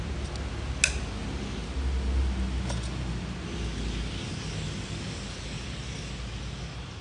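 Steady low rumble of background road traffic, with two sharp clicks from the plastic parts of a fuel pump sender module being handled, one about half a second in and one about two and a half seconds in.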